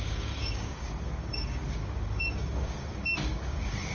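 Veterinary pulse-oximeter monitor beeping once per heartbeat, four short high beeps a little under a second apart, as it tracks the anaesthetised dog's pulse. A steady low hum runs underneath, and a sharp knock comes near the end.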